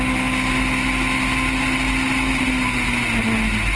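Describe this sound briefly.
Onboard sound of a Caterham race car's engine: held at high revs.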